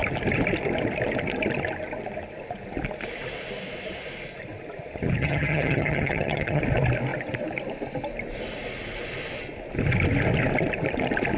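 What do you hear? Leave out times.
A scuba diver breathing through a regulator underwater.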